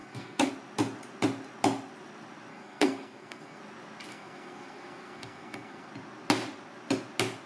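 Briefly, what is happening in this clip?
Kitchen knife chopping down onto a plastic cutting board while cutting up crocodile fish, with its spiny fins and skin. Many sharp knocks come in irregular bursts with a few short pauses, over a steady background hum.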